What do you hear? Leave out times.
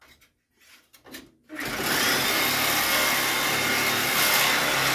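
Handheld electric grinder working steel on a Scout 800's body, with a steady motor whine over a harsh grinding noise.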